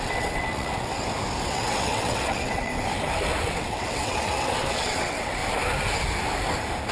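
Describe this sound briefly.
Steady rushing outdoor noise over the faint, high whine of electric 1/8-scale off-road buggies racing on the track, with a few light ticks.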